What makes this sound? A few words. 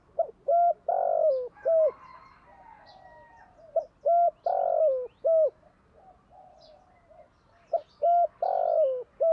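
dove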